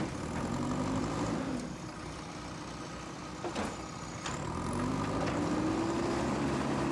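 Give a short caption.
JCB 3DX backhoe loader's diesel engine revving up under load and dropping back, again and again, as the machine works.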